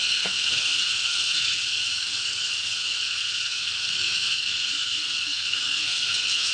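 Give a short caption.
Steady, high-pitched chorus of insects.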